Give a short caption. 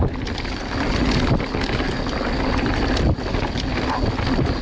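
Wind rushing over the microphone and a mountain bike's tyres rumbling down a dirt trail at speed, with irregular knocks and rattles as the bike hits bumps.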